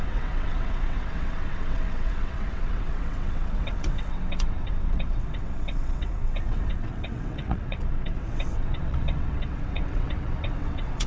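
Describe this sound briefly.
Mercedes-Benz Actros truck engine running, heard from inside the cab.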